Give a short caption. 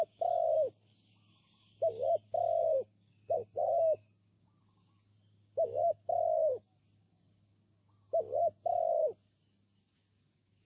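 Spotted dove (terkukur) cooing.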